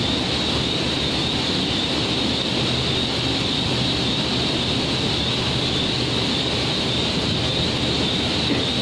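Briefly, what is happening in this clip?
Steady machinery noise on a factory floor: an even hiss with a low hum beneath it, constant in level.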